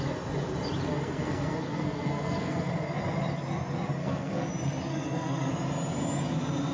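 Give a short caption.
JetCat P-180 model jet turbine starting up.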